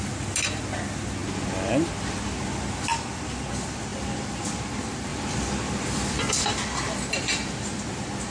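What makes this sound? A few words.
serving spoon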